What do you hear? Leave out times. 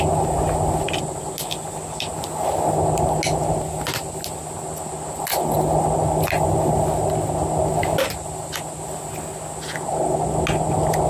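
Sharp plastic clicks and taps from small cosmetic cases being opened, closed and handled, scattered irregularly.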